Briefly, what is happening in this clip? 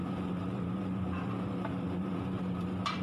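Long-handled metal spatula stirring thick curry in a large steel kadhai, clanking and ringing against the pan now and then.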